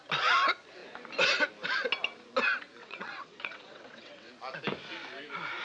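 A man coughing and spluttering in about four sharp bursts after gulping down a shot of strong liquor, then quieter voices.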